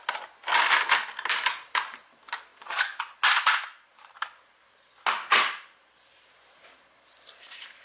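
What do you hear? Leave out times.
Clicks, taps and scratchy scraping from stationery being handled on a desk.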